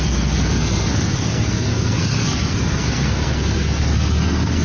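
Steady, loud outdoor background noise with a low rumble.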